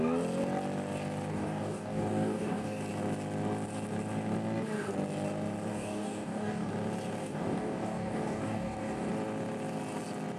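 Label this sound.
brushcutter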